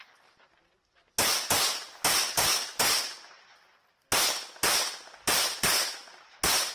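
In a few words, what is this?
pistol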